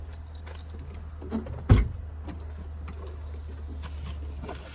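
Van door lock clunking open: one sharp, heavy clunk about two seconds in, over a steady low hum.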